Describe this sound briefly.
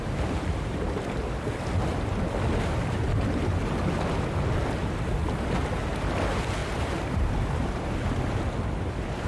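Ocean waves splashing and washing in.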